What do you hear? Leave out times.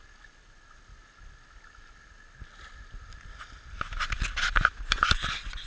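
Water sloshing and swishing as an elephant wades through a shallow muddy river, over a steady high-pitched buzz.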